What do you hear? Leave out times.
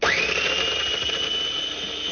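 Electric food processor running, chopping chunks of onion.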